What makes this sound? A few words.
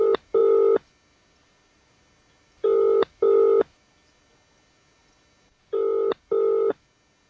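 telephone ring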